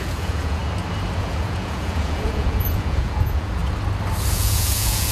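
Low, steady rumble of street traffic; about four seconds in, a sudden hiss of water sizzling on the hot dosa griddle (tawa), which keeps on hissing.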